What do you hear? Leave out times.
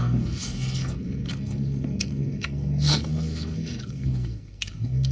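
Close-up mouth sounds of a person eating: wet chewing, smacking and biting on fried egg and spicy instant noodles, with short low hums between mouthfuls.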